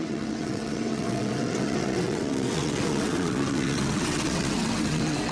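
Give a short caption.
A motor vehicle passing by.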